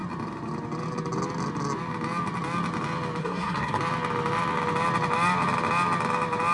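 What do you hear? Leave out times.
Race snowmobile engine running on the drag-racing start line at a fast idle, its pitch wavering slightly up and down as it gets gradually louder, held before the launch.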